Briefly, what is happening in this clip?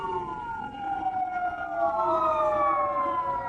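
Several fire-truck sirens wailing at once, their pitches sweeping slowly up and down out of step with one another over a steady held tone.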